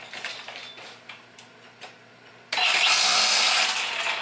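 Light handling clicks, then about three seconds in a BLACK+DECKER 20V MAX cordless string trimmer's motor is triggered and runs loudly for under two seconds before fading as it spins down.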